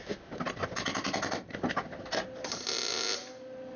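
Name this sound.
power tool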